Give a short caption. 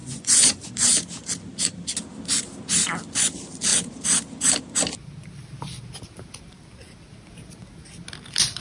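Marker on grid notebook paper.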